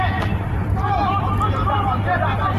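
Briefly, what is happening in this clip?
Footballers and spectators calling out during play, their voices distant and unclear, over a steady low rumble.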